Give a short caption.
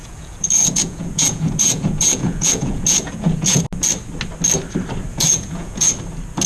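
Ratchet wrench clicking as the tank is tightened down: a fast run of clicks.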